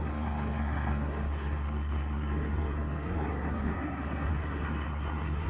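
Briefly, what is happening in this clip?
Embraer E175's twin General Electric CF34-8E turbofan engines on landing approach: a loud, steady jet rumble that grows hissier as the airliner comes in low overhead.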